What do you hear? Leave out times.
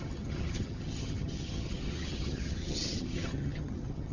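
A 2018 Ford F-150 with a 5.0L V8 driving slowly off-road, heard from inside the cab: a low steady rumble of engine and tyres.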